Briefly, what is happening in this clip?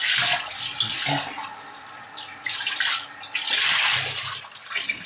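Water running and splashing in a kitchen in several short, uneven bursts.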